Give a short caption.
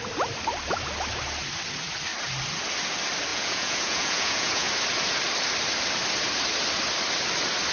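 Waterfall pouring down a rock face.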